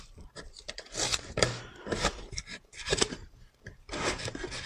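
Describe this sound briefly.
Plastic squeegee rubbing and scraping over self-adhesive vinyl film on a wooden frame in short, irregular strokes, smoothing the film down onto the wood.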